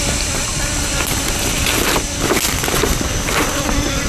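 Steady high-pitched drone of insects calling in the background, with a few short clicks and rustles, the sharpest about two and a half seconds in.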